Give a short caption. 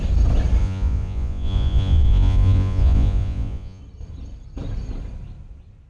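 Outdoor ambience.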